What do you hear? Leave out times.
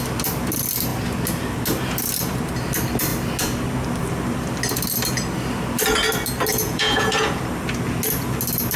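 Ratchet wrench clicking in short, irregular runs as it tightens the bolt on a belt pulley of a Mercruiser 3.0 engine.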